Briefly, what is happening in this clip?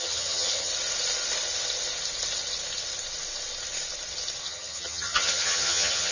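Hot oil sizzling hard in an aluminium pressure cooker as wet crushed green chilli and ginger-garlic paste go into the tempering of mustard seeds and cumin, the sizzle starting suddenly as the paste hits the oil. A ladle stirs through it.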